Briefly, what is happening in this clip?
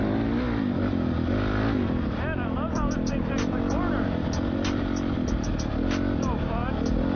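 Honda CRF450 single-cylinder four-stroke dirt bike engine riding a trail, its revs rising and falling with the throttle, with wind rushing over the microphone.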